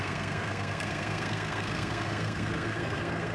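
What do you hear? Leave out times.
Vehicle engine running steadily while driving over a rough dirt road, heard from on board as an even, unbroken drone.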